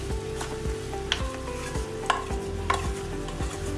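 A metal spatula taps and scrapes against a kadhai a few times, about a second apart, as grated jaggery is knocked off it into coconut cooking in ghee, over a low steady sizzle from the pan.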